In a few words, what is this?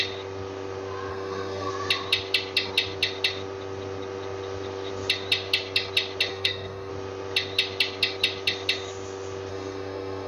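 lizard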